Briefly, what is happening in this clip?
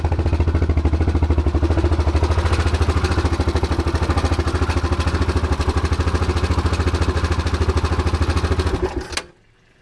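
Yamaha Rhino UTV's single-cylinder engine running steadily, loud and close.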